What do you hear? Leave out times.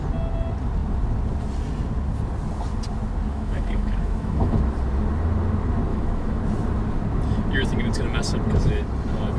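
Steady road and tyre noise inside a Toyota's cabin at highway speed, a constant low rumble.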